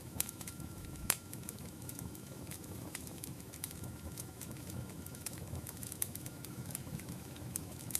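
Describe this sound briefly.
Wood-ember campfire under a rotisserie crackling, with many sharp pops over a steady low rumble.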